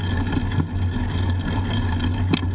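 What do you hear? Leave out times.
Steady low rumble of wind and road vibration on a bike-mounted GoPro HERO-960 while riding.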